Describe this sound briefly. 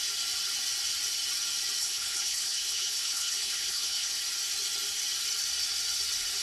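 Water running steadily from a bathroom tap, an even unbroken hiss.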